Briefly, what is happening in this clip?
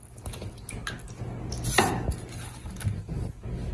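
Metal spoon scraping and clinking in a metal cooking pot while scooping out cooked chicken in gravy, with faint wet squelching.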